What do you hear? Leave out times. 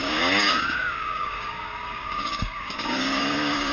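Dirt bike engine revving up and down again and again as the throttle is worked on a trail ride.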